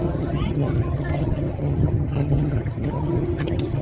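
Wind buffeting the microphone in a steady low rumble, with people's voices talking in the background and a single thump about two seconds in.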